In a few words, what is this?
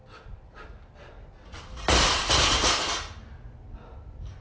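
barbell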